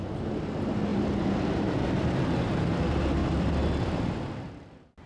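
City street traffic: bus and car engines running in slow traffic with a steady low engine hum, fading away near the end.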